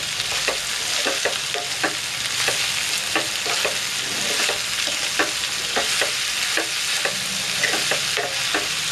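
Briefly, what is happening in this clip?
Chopped okra with dried prawns and onions sizzling in hot oil in a nonstick frying pan, stirred with a spatula.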